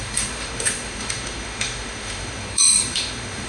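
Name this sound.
chopsticks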